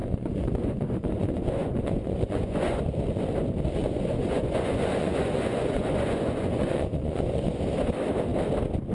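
Mountain bike rolling over a wooden slatted boardwalk, its tyres rattling steadily across the slats, mixed with heavy wind buffeting on the camera's microphone.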